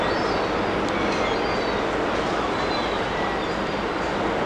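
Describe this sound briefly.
Steady rumble and rush of ship machinery and moving water, with a low hum underneath. A few faint, short, high bird chirps sound now and then over it.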